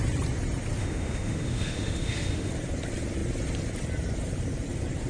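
Steady low rumble of wind buffeting the microphone beside the flooded river, with a few faint high chirps about two seconds in.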